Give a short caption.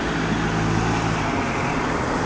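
Street traffic: a vehicle passing close by.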